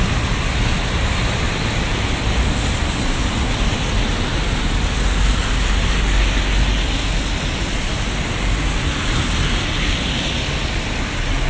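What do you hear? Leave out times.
Steady rain falling on an umbrella and a wet city street, mixed with the hiss of car tyres on wet asphalt and a low traffic rumble.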